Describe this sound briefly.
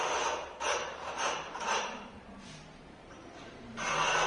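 A small hand tool rubbed along the edge of a granite strip in a series of short scraping strokes.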